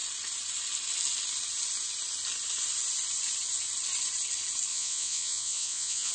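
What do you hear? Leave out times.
Whiting fillets sizzling in hot oil in a cast iron skillet, a steady frying hiss.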